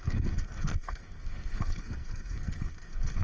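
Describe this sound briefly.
Mountain bike descending a rocky trail: tyres crunching over stones with irregular knocks and rattles from the frame, chain and suspension as it hits rocks, over a constant low rumble.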